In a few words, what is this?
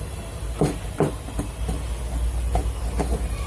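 spoon and bowl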